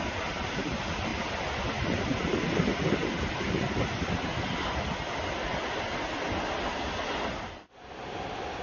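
Water pouring over a dam's crest spillway gates in thin sheets, the 'sudare' (bamboo-blind) release: a steady, loud rushing of falling water. The sound drops out for a moment near the end and comes back with a slightly different tone.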